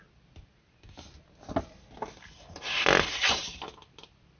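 Paper pages of a small magazine rustling as it is handled, with a few faint ticks and then a short rustle about three seconds in.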